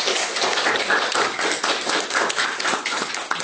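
Audience applauding: many hands clapping at once in a dense patter that starts suddenly and dies down near the end.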